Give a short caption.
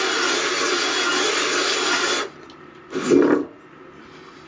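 Volvo raw-water pump body rubbed face-down on an abrasive sheet, a steady rasping scrape as the worn face is lapped flat.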